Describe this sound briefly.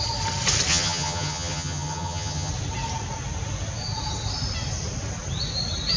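Forest ambience: birds calling in short rising notes, repeated in pairs several times, over a steady high hum and a low background rumble.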